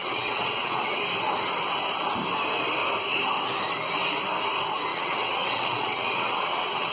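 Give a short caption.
Several 1/24-scale slot cars lapping a multi-lane track: their small electric motors and gears make a steady whirring rush that rises and dips a little.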